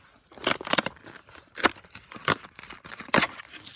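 Cardboard gift box being torn open by hand, with a series of short, sharp tearing and scraping sounds of the card flap and packaging.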